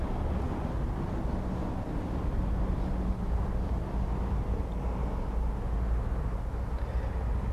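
Steady low background rumble with a faint hum, with no distinct events.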